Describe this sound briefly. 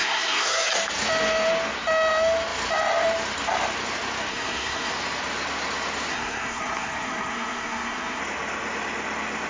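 1987 Alfa Romeo Spider Quadrifoglio's twin-cam four-cylinder engine starting from cold.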